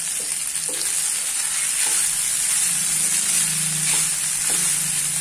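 Wooden spatula stirring and turning cooked rice through a carrot-tomato masala in a nonstick frying pan, scraping the pan in repeated short strokes over a steady sizzling hiss. A low hum comes in about halfway.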